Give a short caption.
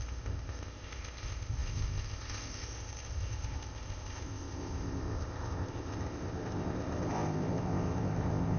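Fire burning on an electrified cable converter's circuit board, a steady low noise.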